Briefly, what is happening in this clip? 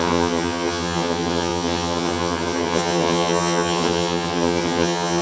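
Small lake waves lapping and washing over flat rock ledges at the shoreline.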